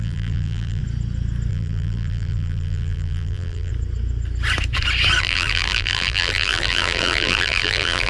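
Baitcasting reel cranked fast while fighting a hooked smallmouth bass: a dense rattling whir that starts suddenly about four seconds in. A low steady rumble runs underneath, with a few sharp knocks near the end.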